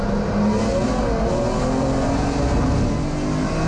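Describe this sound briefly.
BMW M3 race car's engine heard from inside the cockpit at racing speed. The revs climb and drop again and again as it accelerates, changes gear and slows for corners, over a steady rush of noise.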